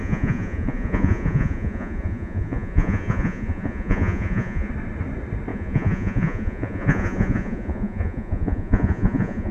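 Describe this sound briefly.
LHB passenger coaches of an Indian Railways express rolling past, steel wheels running over the rail joints in a recurring clickety-clack above a steady rumble.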